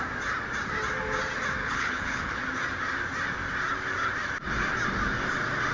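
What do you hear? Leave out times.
A large flock of American crows cawing, a dense, continuous chorus of many overlapping calls.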